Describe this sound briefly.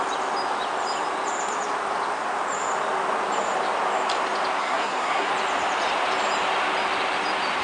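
Outdoor ambience.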